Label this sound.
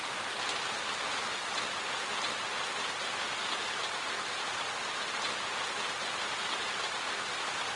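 rain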